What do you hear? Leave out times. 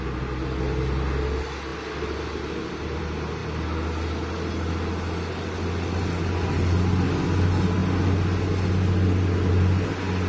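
Isuzu Giga 285PS truck's diesel engine heard from inside the cab while driving, a deep steady drone.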